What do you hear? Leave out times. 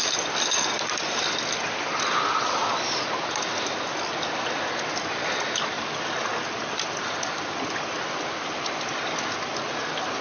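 Steady trickle of a small stream running through a rock channel.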